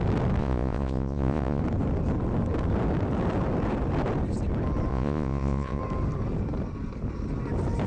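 Loud, steady jet engine noise from an aircraft passing over an airfield, mixed with wind buffeting the phone's microphone.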